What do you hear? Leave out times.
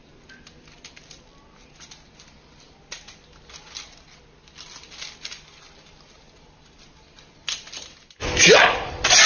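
Light, scattered clicks and rustles of plastic toy parts and packaging being handled.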